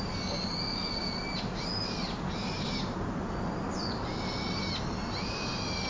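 A bird calling faintly, a run of whistled notes, each held half a second to a second and a half and repeated with short gaps.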